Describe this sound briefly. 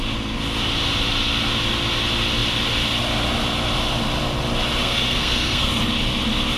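Motorcycle engine running at road speed under heavy wind rush over the camera.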